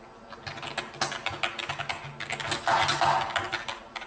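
Typing on a computer keyboard: a quick, uneven run of key clicks, with a couple of louder keystrokes about three seconds in.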